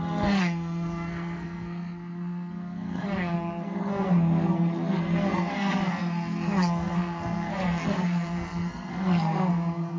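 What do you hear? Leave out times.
Nissan Pulsar race cars accelerating down the main straight and passing close by one after another, each engine note dropping in pitch as it goes by, several times.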